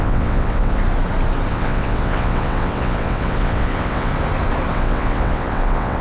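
A small hatchback car driving up along the street, its engine a low steady rumble under an even hiss of street noise.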